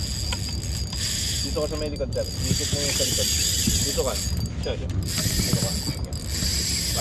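Spinning fishing reel ratcheting and clicking while a hooked fish is played. Underneath runs a steady hiss of wind and sea.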